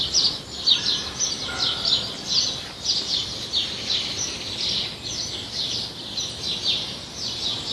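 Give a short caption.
Morning chorus of many small birds chirping at once: a dense, continuous stream of high, quick chirps.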